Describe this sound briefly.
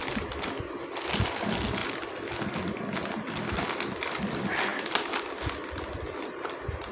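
Plastic courier mailer bag crinkling and rustling as it is handled and cut open with scissors, an uneven run of small crackles and clicks.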